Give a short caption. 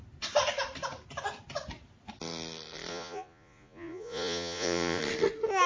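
Short bursts of laughter.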